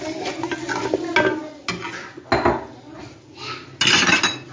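Wooden spatula stirring thick, bubbling tomato-onion masala in a terracotta handi, knocking and scraping against the clay pot several times, with the loudest scrape near the end. The masala sizzles faintly as it fries in hot oil.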